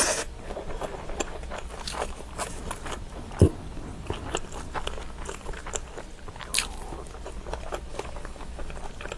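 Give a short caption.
A person chewing and biting food close to the microphone, with frequent crunches and small wet mouth clicks.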